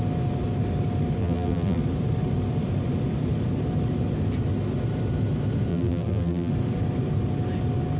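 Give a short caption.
Jet airliner's engines and airflow heard inside the cabin on final approach, a steady low roar with a constant hum riding on it.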